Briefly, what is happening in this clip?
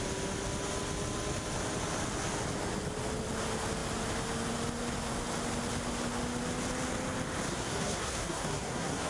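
Yamaha FZ1's inline-four engine pulling through the gears, its note slowly rising and dropping back several times, under heavy wind noise on the microphone at road speed.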